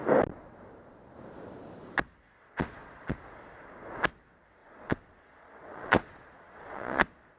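155 mm artillery and 81 mm mortar fire: about eight sharp booms in quick, irregular succession, a few swelling in briefly just before the crack.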